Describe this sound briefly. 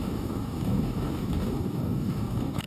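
Steady low rumble of wind and rolling tyres picked up by a handlebar-mounted action camera on a bicycle riding a wet paved path, with a few sharp knocks from bumps or handlebar rattle.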